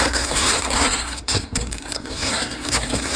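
Tissue paper rustling and crinkling as a sneaker is handled inside its shoebox, with a couple of soft knocks against the box.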